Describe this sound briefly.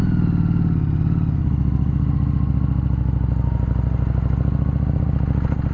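Motorcycle engine running under way, heard from the rider's seat. Its pitch climbs slowly in stretches and dips briefly a few times as the throttle changes.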